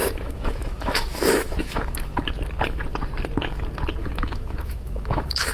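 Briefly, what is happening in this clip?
Close-up eating sounds: biting into and chewing braised lamb's-head meat in spicy sauce, with several louder bursts of crackly chewing clicks.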